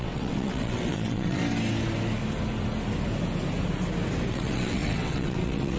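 Road traffic on a city street: cars passing close by, a steady rush of tyre and engine noise with a low engine hum that swells about one and a half seconds in and again near the end.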